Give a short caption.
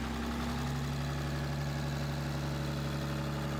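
Ram heavy-duty diesel pickup's Cummins engine idling steadily, with the exhaust brake in its warm-up mode, which works the engine at idle to bring it up to temperature. The engine note shifts a couple of times.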